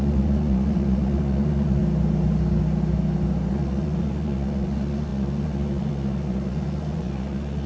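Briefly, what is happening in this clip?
Large gong ringing out after being played, a deep steady hum with a few higher tones that slowly fades, with no new strikes.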